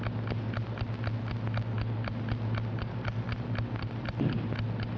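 Mechanical alarm clock ticking steadily, about four to five ticks a second, over a low steady hum.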